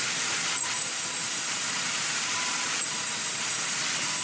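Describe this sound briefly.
Large vertical band saw running through a timber slab.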